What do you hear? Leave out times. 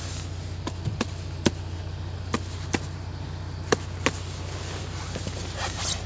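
Car engine idling with a steady low hum through the open passenger door, with a few scattered light knocks as someone gets into the seat.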